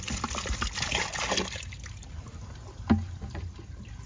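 Pool antifreeze poured from a plastic jug into a pool skimmer, splashing and trickling onto the skimmer plug and the water, stopping about two seconds in. A single sharp knock follows about three seconds in.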